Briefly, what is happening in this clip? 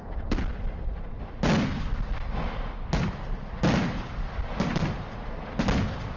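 Italian aerial firework shells bursting one after another.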